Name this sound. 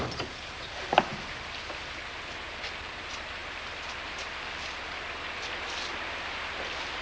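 thumps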